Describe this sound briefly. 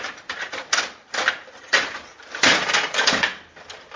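Stiga Play Off table hockey game in play: metal player rods rattling and sliding in their guides, and plastic players clacking against the puck and the boards in quick irregular bursts.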